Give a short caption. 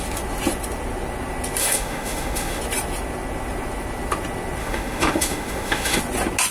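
Irregular clicks and taps of a plastic Wi-Fi router case and a screwdriver being handled as the router is closed up, over a steady faint hum.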